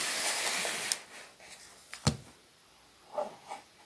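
A cardboard box being slid and turned by hand on a carpet, rubbing with a rustling hiss for about a second. A single sharp knock follows about two seconds in, then a few light taps of handling.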